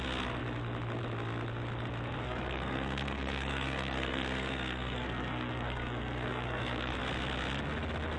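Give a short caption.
Model airplane engine heard through the plane's onboard camera, running loud and steady.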